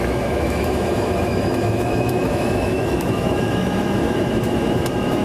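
Cabin noise of a CRJ200 rolling on the ground: the rear-mounted GE CF34 turbofans' steady rumble with a whine that rises slowly in pitch as the engines spool up.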